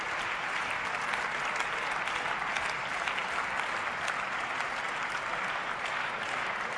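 Members of parliament applauding in a large debating chamber: many hands clapping steadily.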